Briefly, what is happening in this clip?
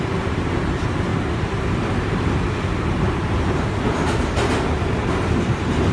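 Inside a 1995-stock London Underground Northern line train running through a tunnel.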